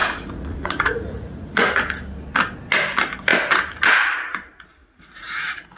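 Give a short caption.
A plastic drinking straw jabbed at the sealed plastic film lid of a cup of iced tea.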